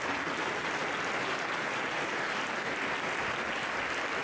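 Large audience applauding, a dense steady clapping that holds at one level.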